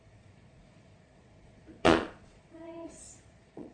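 A single sharp knock about halfway through, a plastic highlighter marker struck by the swinging apple and hitting the tabletop. It is followed by a short hummed vocal sound and a faint click near the end.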